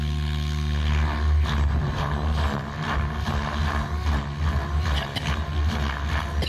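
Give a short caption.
Radio-controlled 3D helicopter's rotor and motor running steady.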